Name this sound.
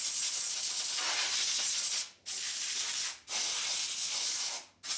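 hiss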